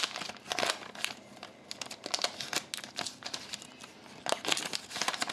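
Foil trading-card pack wrapper being torn open and crinkled by hand, a run of sharp crackles in clusters with short pauses.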